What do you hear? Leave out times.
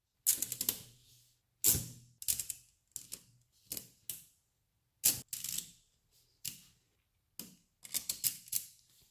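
Neodymium magnet balls snapping onto one another, each contact a sharp metallic click. The clicks come in quick irregular clusters separated by short pauses.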